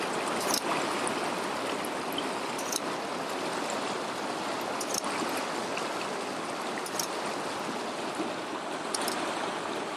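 Steady rush of a river cascade pouring over rock ledges. Faint clicks come about every two seconds: the camera shutter firing for a series of photos.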